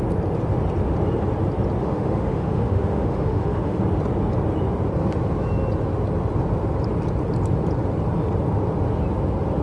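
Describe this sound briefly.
Steady low rumble and hum of a small tanker's engine as the ship runs along the canal, with a couple of faint short high peeps.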